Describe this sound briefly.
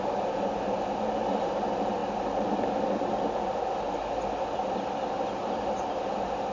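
Steady low rushing noise at an even level, with no separate calls or knocks standing out.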